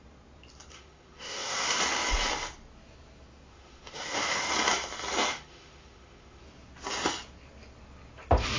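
Person slurping Neoguri ramen noodles from a small cup, four loud slurps, the last near the end.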